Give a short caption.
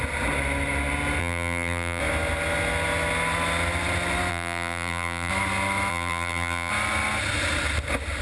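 Formula Mazda race car's rotary engine pulling hard, heard from the onboard camera. Its pitch climbs steadily through long stretches and drops sharply at each gear change, over a constant low rush of wind on the open cockpit.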